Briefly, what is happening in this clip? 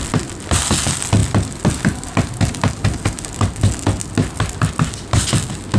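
Rougamo flatbread dough frying in oil on a flat iron griddle, sizzling steadily.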